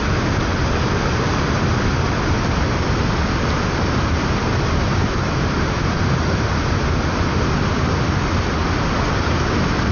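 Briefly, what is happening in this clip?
Steady, even rushing of fast, broken river water, heaviest in the low end.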